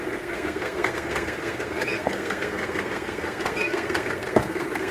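Automatic bottle-capping machine running with a steady hum and faint rapid clicking. Two short high beeps sound, about two and about four seconds in.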